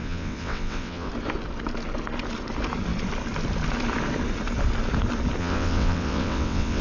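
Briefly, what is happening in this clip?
Mountain bike riding down a rough dirt trail: a steady rumble of tyres over the ground, with frequent knocks and rattles from the bike throughout.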